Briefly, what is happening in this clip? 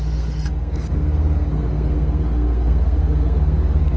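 Steady, loud low hum of running machinery.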